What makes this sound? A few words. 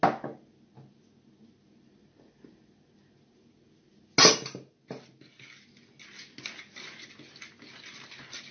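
mixing bowl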